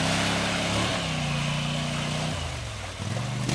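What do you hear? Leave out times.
ATV engine revving up and dropping back again and again as the quad is ridden through a mud hole, with splashing of muddy water as it throws up spray.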